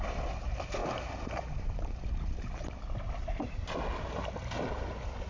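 Shallow water splashing and sloshing in irregular short strokes as a bamboo polo fish trap is worked in the water and a hand plunges in beside the boat.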